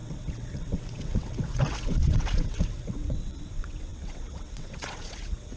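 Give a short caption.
Handling noise on a fishing kayak while a fish is fought and brought alongside: a run of irregular knocks and thumps against the hull.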